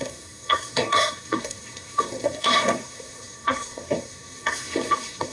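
Spatula scraping and knocking against a metal wok as bean sprouts and minced pork are stir-fried, an irregular clatter of strokes about twice a second over a light sizzle of frying.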